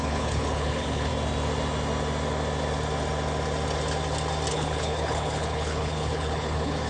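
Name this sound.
tractor engine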